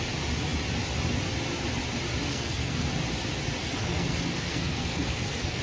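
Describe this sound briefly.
Jet airliner engine noise: a steady rumble as an Airbus narrowbody lands and rolls out.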